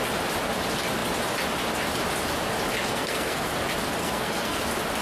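Heavy rain pouring steadily onto a wet tiled porch and the ground beyond, with scattered close drops landing as sharp splashes.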